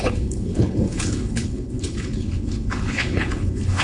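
A page of a large picture book being turned and the book handled: a series of short paper rustles and soft taps.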